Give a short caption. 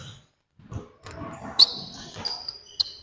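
Basketball dribbled on a hardwood gym floor in irregular thumps, with sneakers squeaking sharply on the court as the players cut and shift.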